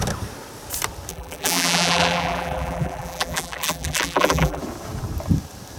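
A single shot from a Howa 1500 bolt-action rifle in .223, sharp and loud, about two seconds in, its echo fading over about a second. A couple of seconds later come several quick metallic clicks, the bolt being worked to eject the case and chamber the next round.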